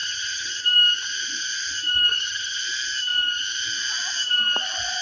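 Cicadas (tonggeret) singing: a steady high buzz that breaks off briefly about every second and a quarter, each phrase starting again with a brief louder tone.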